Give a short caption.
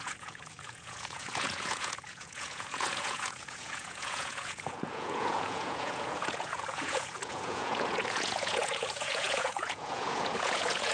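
A soaked, grainy red dirt block being crumbled by hand and dipped in a tub of muddy water: crunchy crumbling, with wet grains and drips trickling and splashing back into the water in irregular swells.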